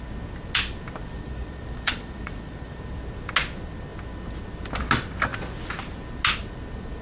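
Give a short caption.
Toggle switches on a 12-volt lighting panel being flipped one after another.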